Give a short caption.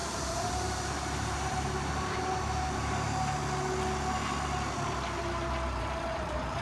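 HY-400 self-loading concrete mixer's engine running steadily, with a steady whine over it, as the machine swings its mixing drum round.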